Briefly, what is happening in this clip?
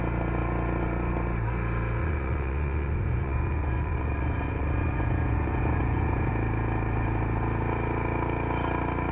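Car engine and road noise heard from inside the cabin while driving, a steady drone.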